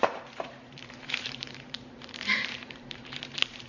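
Handling of a small cardboard box and a cupcake in a clear plastic bag: a few scattered sharp clicks and a brief rustle as it is opened and the cupcake lifted out, over a low steady hum.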